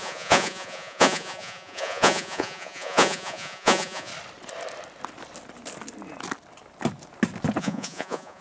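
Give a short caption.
Gunshots during a timed competition stage run.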